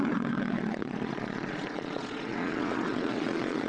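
Several four-stroke racing kart engines running together at speed, a steady overlapping drone from the passing pack.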